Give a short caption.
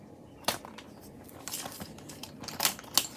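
A clear plastic pencil case full of pens being handled: scattered light taps and clicks.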